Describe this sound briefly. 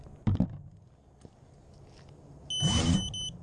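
A few handling knocks.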